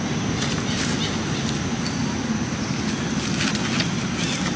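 Dry leaf litter rustling and crackling in short bursts as macaques move over it, over a steady low background noise. A single short rising chirp sounds just after the start.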